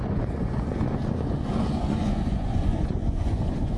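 Twin-hull ski boat underway on the water: a steady run of engine and hull noise, heavily mixed with wind rumbling on the microphone.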